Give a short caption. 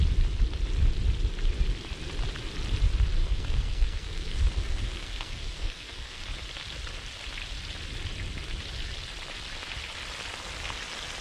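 Small mullet frying in hot oil in a plow-disc pan.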